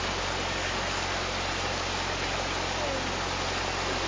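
Swollen, fast-flowing river water rushing steadily, with a constant low hum underneath.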